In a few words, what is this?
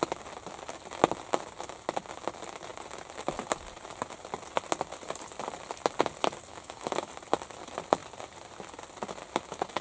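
rain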